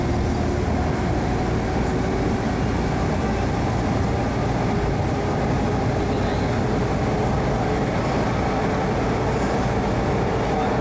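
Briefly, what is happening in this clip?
Bombardier T1 subway train running through a tunnel, heard from inside the car: a steady loud rumble of wheels on track.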